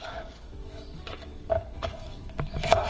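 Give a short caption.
A kitchen knife slicing a jalapeño into strips on a wooden cutting board: irregular short knocks of the blade against the board, a few of them louder.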